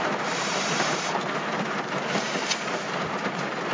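Steady background hiss, with one short, airy breath-like rush about half a second in as a man eats hot cup noodles with chopsticks. A faint click follows later.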